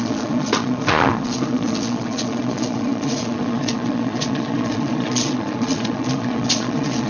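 Trigger spray bottle spritzing apple juice onto smoking ribs in a string of short, irregular hisses, over the steady hum of a Traeger pellet grill running. One louder sharp knock comes about a second in.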